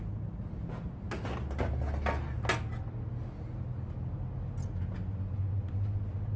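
A few knocks and clicks, the sharpest about two and a half seconds in, as a new spin-on oil filter is fitted and screwed on by hand among the engine parts. A steady low hum runs underneath.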